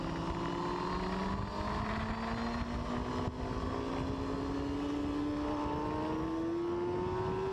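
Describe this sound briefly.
Suzuki sportbike engine heard from on board at track speed, with wind rush.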